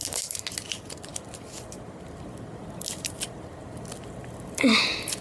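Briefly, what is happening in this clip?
A small candy wrapper being torn and crinkled open by hand, in several short bursts of sharp crackles with pauses between.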